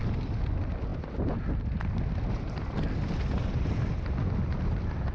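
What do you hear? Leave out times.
Wind rushing over the microphone and mountain-bike tyres rolling over dirt at downhill speed: a loud, continuous rush, heaviest in the low end, with scattered small knocks.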